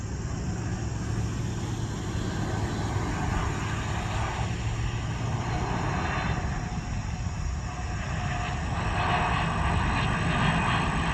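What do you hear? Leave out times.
Boeing 767-400 twin jet engines on landing approach, growing steadily louder as the airliner nears.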